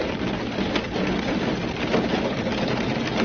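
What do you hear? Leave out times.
Steady hiss inside a car cabin, with a few faint clicks and soft rustles of something being handled.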